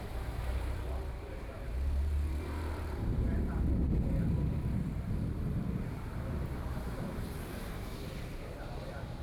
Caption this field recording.
Traffic Noise, Sound of conversation among workers, Community broadcasting, Sony PCM D50, Binaural recordings